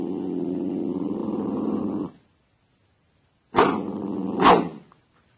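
Small shaggy dog growling and grumbling while it is scratched under the chin, a long growl of about two and a half seconds, then after a short pause a second, shorter one that ends in a sharp, louder yip.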